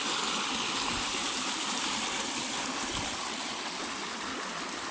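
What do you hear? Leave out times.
Steady rush of flowing river water, an even noise that holds level throughout.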